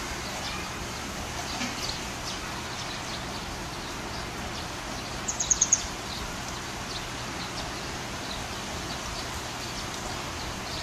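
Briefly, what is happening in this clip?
Steady rain falling.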